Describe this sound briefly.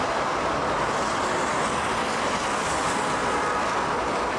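Steady, loud drone of an ATR 72 turboprop airliner's engines and propellers as it climbs out after takeoff.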